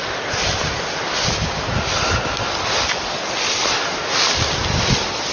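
Wind buffeting the microphone in low, uneven gusts, with dry tall grass swishing underfoot at a walking pace, about once a second.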